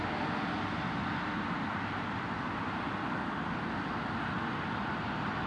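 Four-engined Airbus A340 jet engines rumbling steadily as the airliner rolls along the runway, easing slightly in level as it goes.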